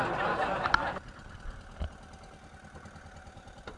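Motorized bangka's engine just started and running loudly, then dropping sharply to a quieter steady idle about a second in, with a few light knocks.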